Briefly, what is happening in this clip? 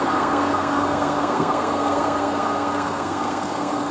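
Heavy diesel truck engine running steadily as the truck crawls along at low speed.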